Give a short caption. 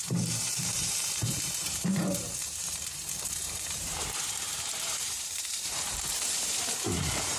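Wood fire burning in a small portable tent stove with its door open.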